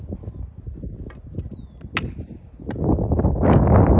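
A single sharp crack of a hockey stick slapping a puck off a plastic shooting pad about two seconds in, with lighter clicks around it. Near the end, wind buffets the microphone with a low rumble.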